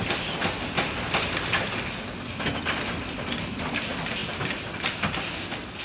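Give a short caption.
A cart loaded with bundled rushes being wheeled along.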